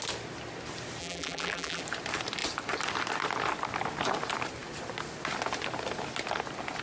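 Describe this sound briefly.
Plastic bags of marinated raw chicken crinkling and rustling in irregular bursts as they are lifted out of a cooler and squeezed empty into a stainless steel bowl, with scattered sharp clicks.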